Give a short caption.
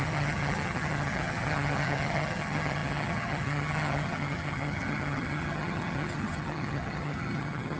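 Large farm tractor's diesel engine running steadily as it drives past, a low, even hum. Faint voices can be heard under it.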